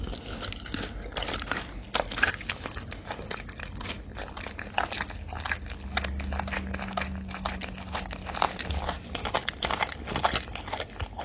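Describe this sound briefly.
A dog gnawing and chewing a whole raw cow tongue on concrete: wet, irregular biting and crunching sounds throughout.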